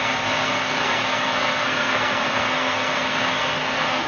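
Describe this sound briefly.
Utility bucket truck's engine running steadily to power the raised aerial lift.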